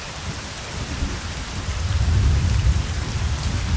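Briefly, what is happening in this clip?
Thunderstorm: steady rain with low rolling thunder.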